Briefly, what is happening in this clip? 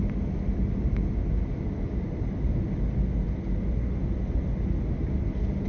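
Inside a moving car's cabin.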